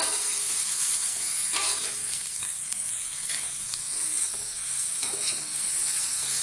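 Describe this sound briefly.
Water spinach stir-frying in a metal wok: a steady sizzle.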